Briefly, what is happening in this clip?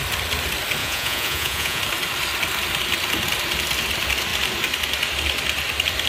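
Märklin model Ae 6/6 electric locomotive and its passenger coaches running along metal track, with a rapid, fine clicking and rattling of wheels over the rails and a low motor hum. It grows gradually louder as the train comes closer.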